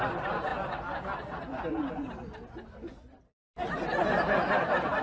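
Indistinct voices chattering and laughing, with a brief dropout to silence a little past halfway.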